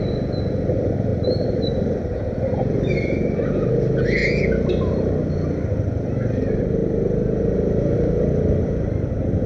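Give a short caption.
Motorcycle riding slowly through town: a steady low engine and road rumble.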